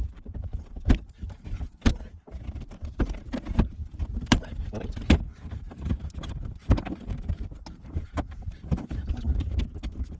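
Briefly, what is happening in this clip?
Irregular clicks, knocks and rattles of a particle-board interior panel being pried off a 1982 VW Vanagon's sliding door, its clips popping out, over a low rumble of handling.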